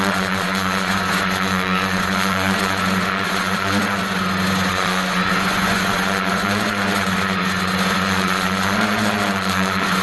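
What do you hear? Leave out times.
SK450 quadcopter's four brushless motors and propellers buzzing, heard close up from the camera on its frame.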